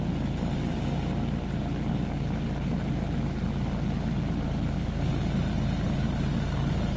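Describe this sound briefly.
Honda HSS928 two-stage snowblower's single-cylinder engine running steadily under load while its auger and impeller throw heavy wet snow and slush.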